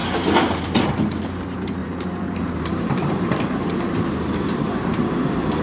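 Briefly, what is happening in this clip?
Heavy diesel engines of an excavator and a tipper lorry running steadily.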